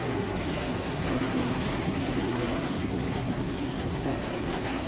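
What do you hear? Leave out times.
Loaded autorack freight cars rolling past at close range: a steady rumble of steel wheels on rail, with faint high wheel squeal now and then.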